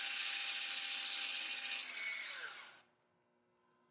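Compact cordless drill spinning a small bit through a wood template into a wooden newel post to mark its center. The motor whines steadily at full speed, then winds down about two seconds in and stops about a second later.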